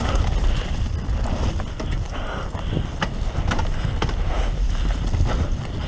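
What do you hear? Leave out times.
Mountain bike riding fast down a dirt singletrack: continuous wind rumble on the camera's microphone over tyre noise on the dirt.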